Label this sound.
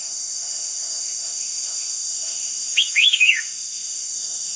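bulbul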